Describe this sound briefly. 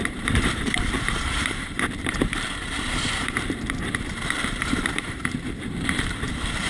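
Skis sliding and scraping over packed snow, with wind on a chest-mounted GoPro, while the skier runs downhill.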